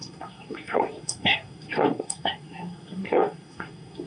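A person drinking in close-up, several separate swallowing gulps spaced about half a second to a second apart.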